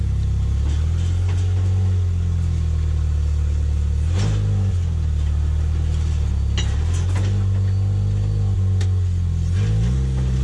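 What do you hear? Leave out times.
Jeep Wrangler engine, said to be freshly rebuilt, heard from inside the cab while driving; its pitch rises and falls several times as it accelerates and eases off.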